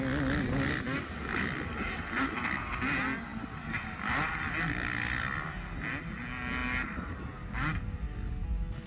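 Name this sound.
dirt bike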